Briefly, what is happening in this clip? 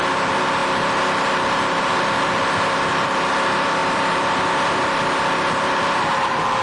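Range Rover Sport's 4.4-litre V8 through a Supersprint aftermarket exhaust, running loud and steady under load on a dyno, with the tyre spinning on the rollers. A steady whine holds throughout.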